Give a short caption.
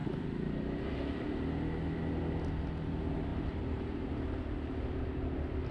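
Honda Zoomer-X scooter's single-cylinder four-stroke engine running in city traffic.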